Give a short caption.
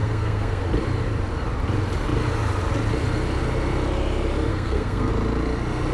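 Honda CB 300's single-cylinder engine running steadily while the bike is ridden, with heavy wind rush on the microphone.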